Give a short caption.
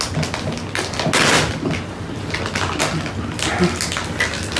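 Sharp, hissing breaths blown out through the mouth against the burn of very hot jelly beans.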